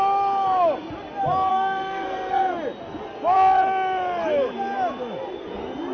the last minutes of the match, hamburger sv scores a goal an wins 1-0 over mainz 05, the fans of mainz 05 call the scorer an asshole and the referee a cheat
the city, the country & me: october 16, 2010
Mainz, Deutschland, 16 October 2010